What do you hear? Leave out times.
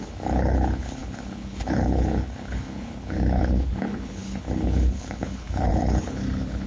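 Domestic kitten purring faintly while being stroked under the chin.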